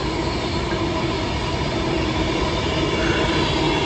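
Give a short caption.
Class 390 Pendolino electric train running along the line, a steady sound of wheels on rail with a faint whine, growing gradually louder as it approaches.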